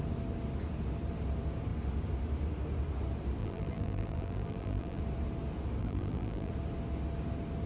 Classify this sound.
Soundscapes > Urban